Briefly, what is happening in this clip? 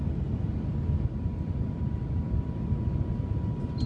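Cabin noise of the Shanghai Transrapid maglev train running at high speed: a steady, loud, low rumble with a faint steady whine over it.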